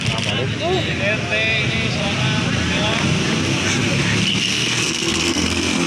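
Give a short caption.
Distant calls of footballers across the pitch over a steady low rumble.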